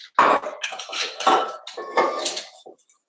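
Vodka poured from a jigger into a metal cocktail shaker, with clinks of metal barware: several short pours in the first three seconds, then a couple of light clicks near the end.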